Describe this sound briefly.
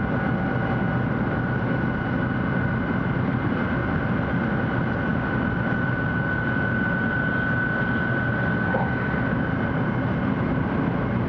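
Cabin noise inside a 700 series Shinkansen car running along the line: a steady rumble with a thin, steady high whine over it.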